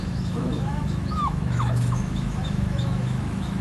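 Puppy whimpering: a few faint, short whines that rise and fall in pitch, over a steady low hum.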